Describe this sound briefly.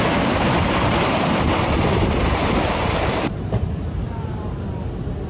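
Sea surf washing over rocks below, a steady rush of waves with wind buffeting the microphone.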